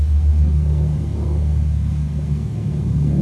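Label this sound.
airplane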